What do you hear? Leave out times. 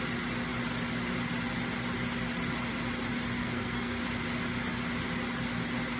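Steady room background hum with a faint higher whine, even throughout, such as a fan, air conditioner or electrical hum gives; the nail-polish brush strokes themselves are not heard.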